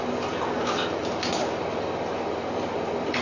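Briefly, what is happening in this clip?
Eating by hand at a table: a few short clicks and clinks of fingers and food against ceramic plates, with soft wet squelching of food being handled and chewed.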